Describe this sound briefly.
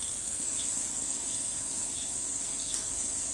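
A steady, high-pitched drone of insects.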